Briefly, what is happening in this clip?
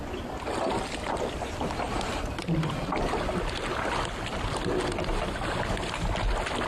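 Anchor rope hauled by hand into a small aluminium boat, the rope rubbing and knocking against the hull.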